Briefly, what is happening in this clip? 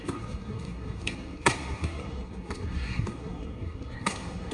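Badminton rackets striking the shuttlecock in a rally, sharp clicks echoing in a large hall.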